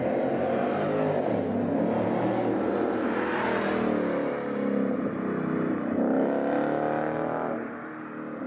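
A sports car accelerating hard past, its engine revs climbing and dropping with gear changes. It is loudest as it passes about three to four seconds in, revs up once more, then fades as it pulls away.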